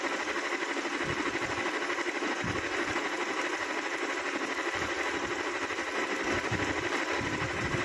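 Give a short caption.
Singer Simple electric sewing machine running steadily, its needle stitching free-motion embroidery through cloth held in a hoop.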